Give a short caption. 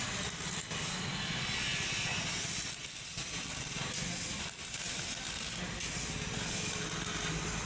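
Electric arc (stick) welding on a motorcycle's side-stand mount: the arc crackles and hisses steadily, with a few brief pauses.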